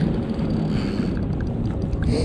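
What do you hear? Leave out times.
Wind buffeting the microphone, with water moving around a kayak.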